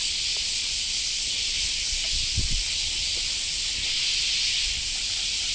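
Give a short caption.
A steady high-pitched hiss of outdoor ambience.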